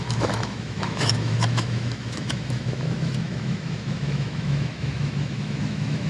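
A steady low hum, with a few light metallic clicks and rattles in the first three seconds or so from a lip-grip fish scale being handled.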